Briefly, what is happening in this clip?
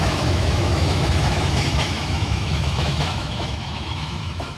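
Freight train wagons rolling past on the track.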